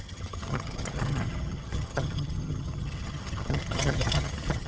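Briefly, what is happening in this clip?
Devinci Spartan carbon mountain bike descending a rocky dirt trail at speed. The tyres crunch over gravel and stones and the bike rattles over bumps.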